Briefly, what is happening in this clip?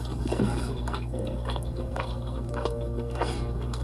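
Close-up chewing and biting of food, with small irregular crunches and mouth clicks over a faint steady low hum.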